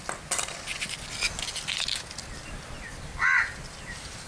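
Light rustling and clicking of lemon tree cuttings being handled, with a single bird call about three and a half seconds in.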